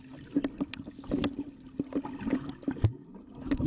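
Water splashing and gurgling right at the microphone, with irregular sharp pops and knocks over a steady low hum; the loudest knock comes about three seconds in.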